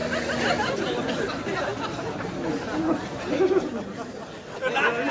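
Indistinct chatter of several people talking at once, with a low steady hum underneath that stops about half a second in.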